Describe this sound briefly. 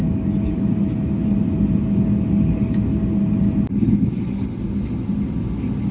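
Cabin noise inside a Boeing 777-300ER taxiing: the steady low rumble and hum of its GE90 engines at low power, with a droning tone underneath.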